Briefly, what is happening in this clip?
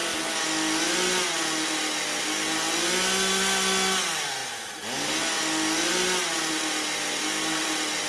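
A handheld chainsaw running, its engine revved up and down again and again.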